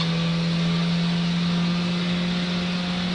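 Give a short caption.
Ford Fiesta Zetec race car's engine heard from inside the cabin, running hard under load on track.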